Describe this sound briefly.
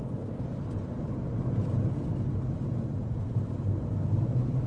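Steady low drone of a car in motion, heard from inside the cabin: engine and road noise.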